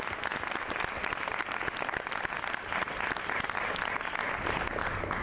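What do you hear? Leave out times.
Audience applauding.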